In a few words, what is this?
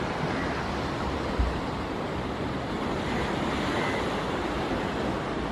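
ocean waves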